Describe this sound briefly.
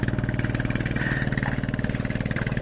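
An engine running steadily at a constant idle, with a fast even beat.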